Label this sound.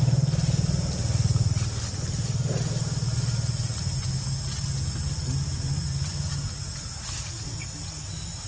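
engine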